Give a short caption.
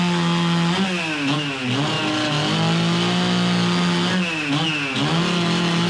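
Chainsaw running loudly, its engine pitch holding steady.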